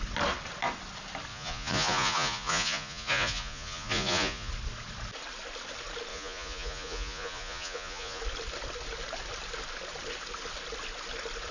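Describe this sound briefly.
Steady rush of running stream water.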